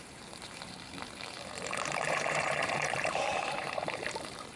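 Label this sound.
bell siphon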